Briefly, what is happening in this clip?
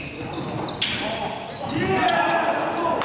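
Live sound of a basketball game in a gym: a basketball bouncing on the hardwood floor, with players' voices calling out on the court.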